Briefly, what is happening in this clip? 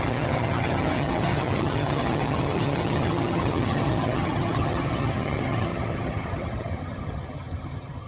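A JR Hokkaido limited express train passing by on the line.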